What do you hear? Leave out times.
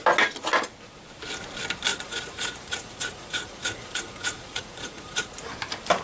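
Metal hand tools clinking and scraping on a threaded pulley installer tool on a power steering pump shaft.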